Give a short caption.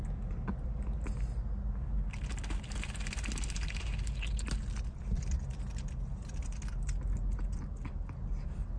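Small white domestic duck dabbling in a paper cup of ice water.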